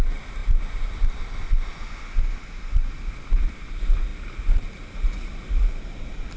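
Wind buffeting the camera's microphone in irregular low rumbles and thumps, over a steady hiss of surf washing up the beach.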